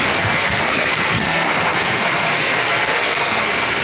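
Heavy tropical rain pouring down onto a flooded street, a loud steady hiss.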